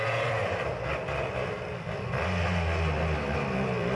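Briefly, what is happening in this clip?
Kawasaki KXT250 Tecate 3 three-wheeler's single-cylinder two-stroke engine revving up and down as it rides on snow, getting louder as it approaches.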